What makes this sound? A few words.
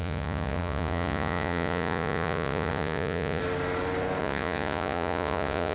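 aircraft engine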